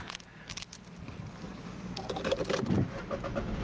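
Key clicks at the ignition, then a VW Polo 1.2 TDI's three-cylinder diesel engine cranking and starting about two seconds in, rising in level, heard from inside the cabin. It starts nicely.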